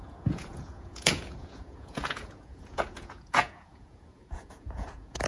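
A series of irregular knocks and clicks, about one or two a second, some sharper than others.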